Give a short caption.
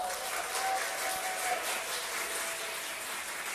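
Audience applauding.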